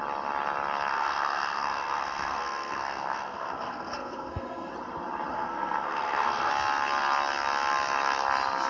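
Steady buzzing drone with many closely spaced tones from a television playing a videotape, swelling and fading twice.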